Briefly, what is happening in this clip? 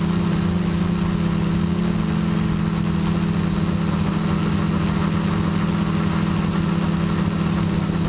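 Quadcopter's electric motors and propellers buzzing steadily in flight, recorded from the camera mounted on the craft; the pitch shifts a little now and then as the motors change speed.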